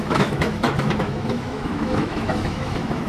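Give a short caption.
Komatsu PC130 excavator's diesel engine running steadily, with repeated metallic clanks and rattles as the upper structure swings around on hydraulic power.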